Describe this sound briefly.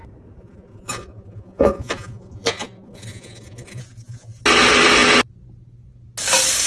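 Kitchen cooking sounds: a spoon stirring and clinking in a stainless steel bowl of seasoned raw shrimp, and scattered knocks of utensils on cookware over a low steady hum.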